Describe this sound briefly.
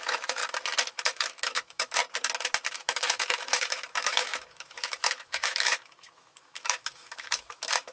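Makeup compacts and cases clicking and clacking against one another and against a clear acrylic storage box as they are packed upright in rows.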